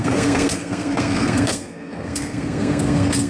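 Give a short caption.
CC 201 diesel locomotive rolling slowly over a diamond crossing and check-railed curve: its steel wheels clack and knock irregularly over the rail gaps, over the steady hum of the diesel engine.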